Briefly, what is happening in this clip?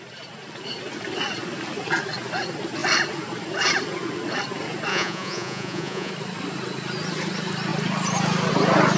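Macaque monkeys calling and screaming, with a baby monkey's high cries among them, over a steady low rumble. The sound cuts off abruptly and restarts several times.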